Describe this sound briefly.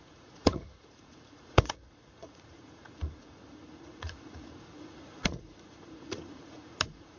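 Condor Pack Golok, a short high-carbon-steel chopper, chopping into a log.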